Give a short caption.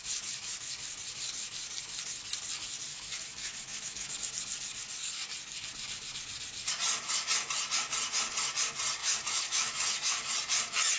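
Hand file rasping back and forth over the steel blade of a drawknife in quick, even strokes.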